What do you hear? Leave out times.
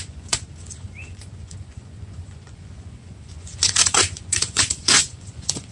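Clear packing tape being pulled off its roll in short ripping spells, about five of them, as it is wound around a plastic-wrapped root ball.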